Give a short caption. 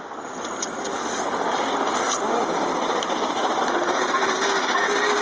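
LMS Stanier 8F 2-8-0 steam locomotive 48151 running at speed with its train, heard from a moving car alongside, mixed with the car's steady road and wind noise.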